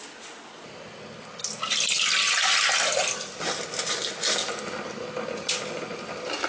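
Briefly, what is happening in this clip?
Kitchen handling sounds: utensils and dishes clinking and knocking, and tap water running over eggs in a plastic colander in a steel sink.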